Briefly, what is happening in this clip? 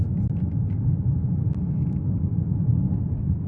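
Low, steady rumble of a car driving, road and wind noise heard inside the cabin.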